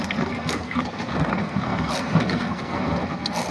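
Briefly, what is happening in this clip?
Water rushing and slapping irregularly against the plywood hull of a Goat Island skiff under sail, with wind on the microphone.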